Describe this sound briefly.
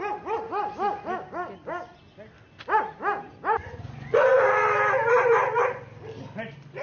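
Dogs barking at a person walking by, in quick runs of short barks.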